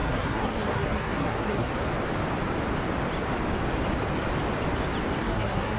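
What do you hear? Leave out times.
Steady rushing ambient noise, even throughout, with faint short high chirps, like distant birds, scattered through it.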